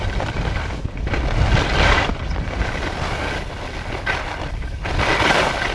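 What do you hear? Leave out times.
Wind buffeting the microphone while skiing downhill, with the hiss of skis scraping across packed snow.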